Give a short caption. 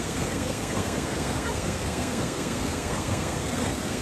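Waterfall pouring through a narrow rock gorge.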